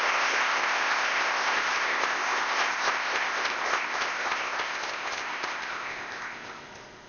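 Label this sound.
applause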